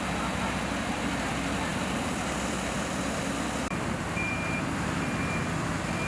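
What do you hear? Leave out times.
Steady airport apron noise: aircraft and ground-equipment engines running, with voices in the background.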